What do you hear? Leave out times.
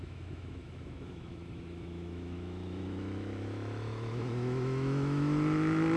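Triumph 900 three-cylinder motorcycle engine breathing through a Motad Venom 3-into-1 exhaust with its baffle removed, pulling hard.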